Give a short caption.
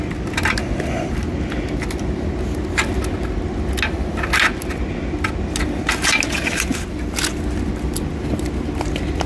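Scattered light metallic clicks and taps as a loosened bolt is unthreaded by hand under a car, over a steady low hum.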